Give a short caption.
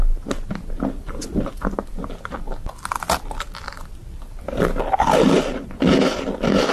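Close-miked eating of a crisp chocolate-shelled ice cream bar.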